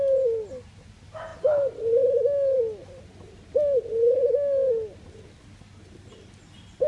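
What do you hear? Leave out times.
Ringneck dove cooing.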